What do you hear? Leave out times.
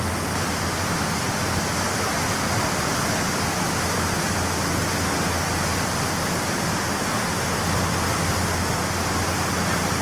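Steady rush of water and wind on the open deck of a First Fleet class ferry under way, over the low, even drone of its engines.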